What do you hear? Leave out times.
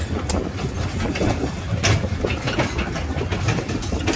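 Open carriages of a road-going tourist train rattling and knocking as it drives over paving, over a steady low rumble from its motor and wheels.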